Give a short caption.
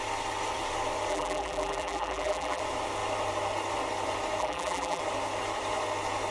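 Mini lathe running with its spindle and chuck turning an aluminium workpiece as the cutting tool takes a cut: a steady machine hum, with a few short low thuds now and then.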